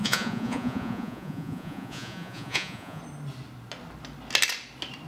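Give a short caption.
Plastic LEGO DUPLO bricks clacking as they are handled on a wooden floor: about four sharp clicks.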